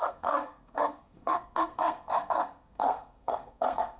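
A brief test-tone beep at the start. Then a taut string running from a plastic jar is rubbed, making about a dozen short raspy scrapes at an uneven pace.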